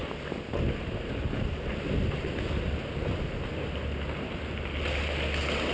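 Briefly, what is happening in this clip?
Ice hockey skates carving and scraping across the ice.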